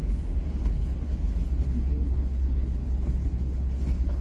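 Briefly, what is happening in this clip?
Steady low rumble of a bus's engine and running gear heard from inside the passenger cabin as it drives.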